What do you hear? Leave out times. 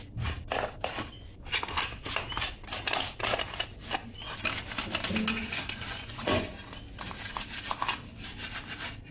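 Stiff hand brush scrubbing thinner-softened paint off an aluminium Yamaha RX-King engine case cover in quick back-and-forth strokes.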